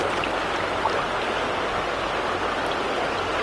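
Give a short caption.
River water flowing steadily over rocks.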